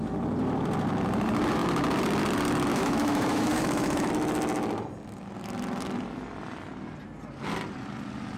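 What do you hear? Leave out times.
Lifted Ford F-150 pickup driving past.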